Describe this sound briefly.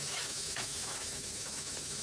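Beef burger patties sizzling steadily on a hot flat-top griddle.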